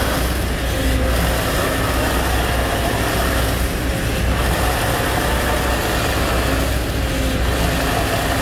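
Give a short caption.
Shotcrete rig running.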